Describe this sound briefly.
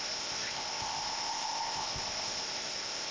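Outdoor summer ambience: insects keep up a steady high-pitched drone.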